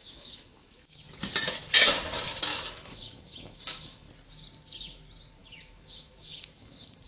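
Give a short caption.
Small birds chirping in quick, repeated high calls.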